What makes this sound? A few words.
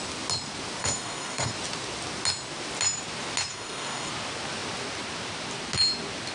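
hammer on anvil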